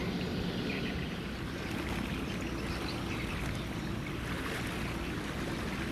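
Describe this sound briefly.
Passing ships' engines making a low, steady drone, with water washing along their hulls.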